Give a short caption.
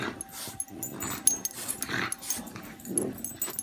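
A dog licking another dog's face over and over: wet licking and snuffling at close range, with dog grunts and collar tags clinking now and then.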